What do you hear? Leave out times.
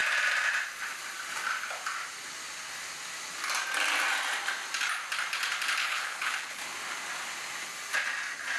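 LEGO Technic Great Ball Contraption modules and a battery-driven train running: a continuous plastic clatter of gears, levers and balls, full of small clicks.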